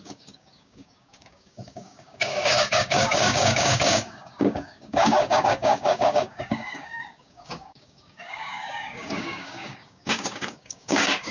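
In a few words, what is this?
rooster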